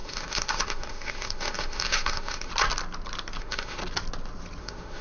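2013 Upper Deck Goodwin Champions trading cards being flipped through and slid against each other by hand. They make a run of quick papery clicks and rustles, with one louder snap about three seconds in.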